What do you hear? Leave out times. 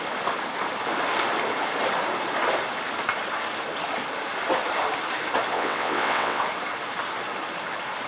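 Steady rush of running water in an indoor swimming pool, with a few small splashes.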